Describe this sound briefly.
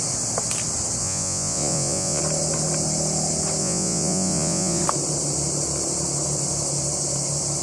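Steady, unbroken high-pitched insect chorus in the woods, with a low steady hum underneath and a few faint clicks.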